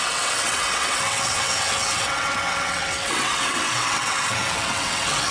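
Electric heat gun running steadily, blowing hot air to soften the adhesive of a car door's plastic weather seal so it can be pressed back on. Its airy rush changes in tone twice.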